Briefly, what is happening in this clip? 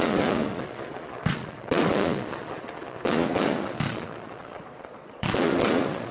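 Röder "Farbtastisch" compound firework cake firing shot after shot.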